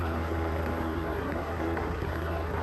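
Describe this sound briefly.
Leonardo AW169 twin-turbine helicopter running in flight, a steady loud rotor and turbine drone with slowly sweeping tones as it moves.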